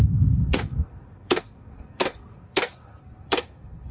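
JWC airsoft gas blowback pistol firing seven single shots in steady succession, about one every two-thirds of a second, as the magazine is emptied.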